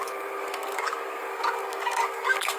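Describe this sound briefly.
Sped-up workshop sounds of tools and engine parts being fitted back together: rapid irregular clicks, scrapes and chirpy squeaks.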